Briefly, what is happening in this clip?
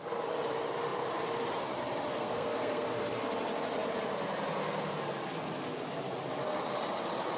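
Diesel engine of a 2007 Mack CXN613 tandem-axle day cab tractor running steadily.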